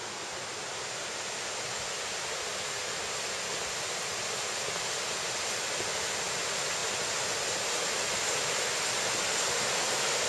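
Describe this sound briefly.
Rushing mountain stream tumbling over rocks, a steady roar of water growing gradually louder as it is approached.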